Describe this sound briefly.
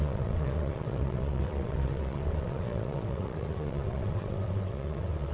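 Cabin noise of a New Flyer Xcelsior XD60 articulated diesel bus under way.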